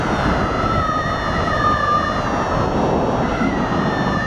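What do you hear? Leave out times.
Airflow rushing over the camera microphone of a paraglider in flight, a loud steady rush.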